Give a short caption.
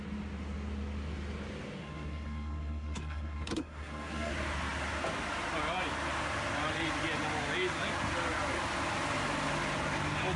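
Steady low mechanical hum.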